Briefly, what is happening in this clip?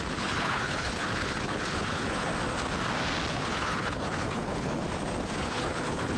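Kawasaki Ninja ZX-10R's inline-four engine droning at a steady cruising speed, under a loud, even rush of wind over the microphone.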